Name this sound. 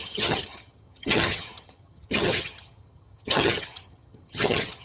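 dog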